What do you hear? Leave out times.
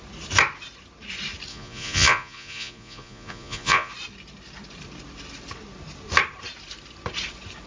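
Chef's knife cutting bok choy on a wooden cutting board.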